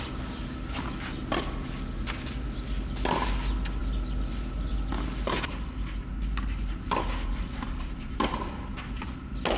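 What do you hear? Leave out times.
Tennis ball rally on a clay court.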